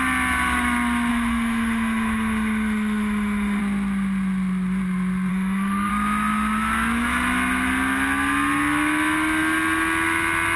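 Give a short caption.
Inline-four sportbike engine running hard on track, heard onboard with wind rush.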